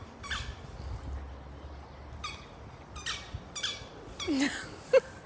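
Labrador retriever puppies giving short, high-pitched yips and squeals as they play-fight, coming closer together near the end.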